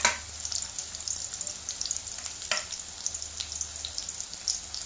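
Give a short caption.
Sliced onions and chillies frying in hot oil in a kadhai: a steady sizzle full of fine crackling.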